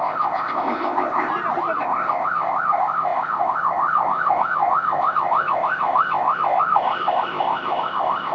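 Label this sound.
siren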